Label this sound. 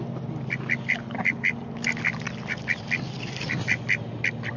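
duck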